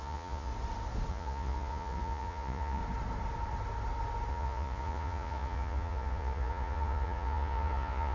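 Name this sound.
freight train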